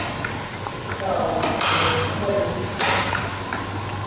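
A few sharp, faint metal clicks, the clearest about two and three seconds in, from a wrench working the bleeder screw on a motorcycle's rear brake caliper while the brake is being bled.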